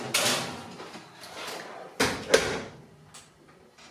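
Metal baking tray scraping along the oven shelf runners as it is moved up a shelf, then a loud metallic clunk a little over two seconds in, typical of the oven door being shut.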